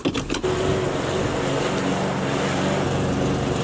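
Two quick clicks of a seatbelt buckle latching, then a car engine idling with a steady low hum, heard from inside the cabin.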